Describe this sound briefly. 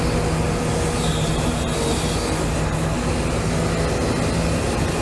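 Hydraulic pump of a radio-controlled excavator running steadily as it digs, a constant whine whose pitch wavers a little as the boom and bucket move.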